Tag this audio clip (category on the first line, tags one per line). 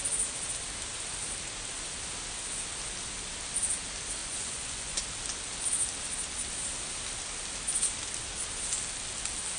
Soundscapes > Nature
AV2
dji